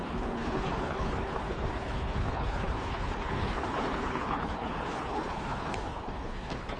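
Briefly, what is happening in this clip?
Scooter riding along: a steady motor hum over wind and rolling noise.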